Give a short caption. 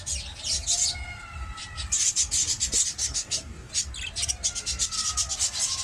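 Caged small parrots, budgerigars and lovebirds, chattering in rapid, shrill chirps.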